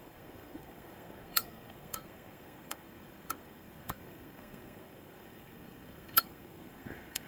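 Small sharp clinks as a briar pipe and a metal pipe tool are handled while the pipe is tamped and lit. There are five evenly spaced taps in the first half, then a louder single clink and a quick pair near the end.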